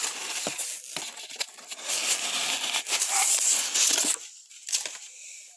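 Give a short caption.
Hands handling packaging: crinkling and rustling of plastic wrap and cardboard as shrink-wrapped disc box sets are pulled from a shipping box.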